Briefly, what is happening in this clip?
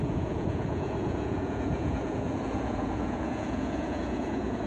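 Double-stack intermodal train's container well cars rolling past at speed: a steady rumble and rattle of steel wheels on rail that swells and eases, with a couple of brief high squeaks.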